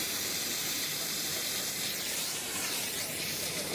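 Optima Steamer steam cleaner's spray gun hissing steadily as a jet of steam is sprayed onto a stained panel.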